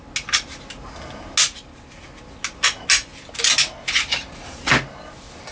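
Glock 17 Gen 4 pistol being field-stripped by hand: an irregular series of sharp clicks and clacks as the slide comes off the frame, the recoil spring assembly is handled, and the parts are set down.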